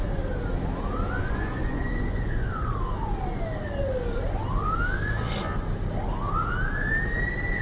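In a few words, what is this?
ambulance siren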